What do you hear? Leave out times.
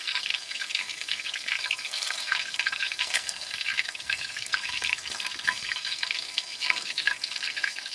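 A whole fish deep-frying in hot oil in a steel wok.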